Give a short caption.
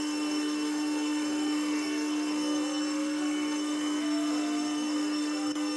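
Unimat CNC lathe turning a workpiece with a Dyson vacuum cleaner running over it for chip extraction. There is a steady hum and hiss, with short rising and falling whines from the axis stepper motors as the tool moves.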